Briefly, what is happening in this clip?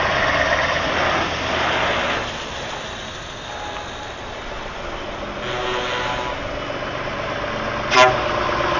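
Lorry horns sounding over running truck engines.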